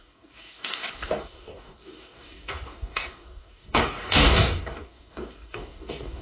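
Interior door being handled and pushed shut: one loud knock of the door about four seconds in, among smaller knocks and rustles.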